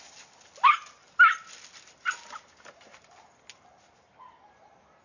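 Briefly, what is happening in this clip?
Young podenco puppy giving short, high-pitched yelping barks.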